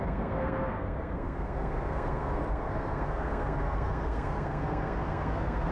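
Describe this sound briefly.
Boeing 777 jet engines running during landing.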